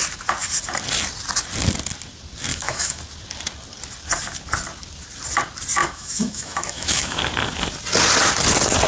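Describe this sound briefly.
Soft handling sounds of watercolour painting: a paintbrush scrubbing and tapping as it mixes paint on the palette and lays swatches on paper, in scattered scrapes and clicks.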